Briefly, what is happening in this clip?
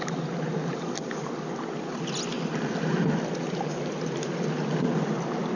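Steady rush of flowing water.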